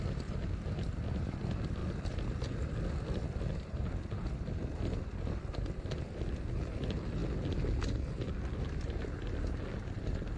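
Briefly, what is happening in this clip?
O gauge model train running along garden-railway track, heard from a camera riding on the train. There is a steady low rumble of wheels on the rails, with frequent light irregular clicks.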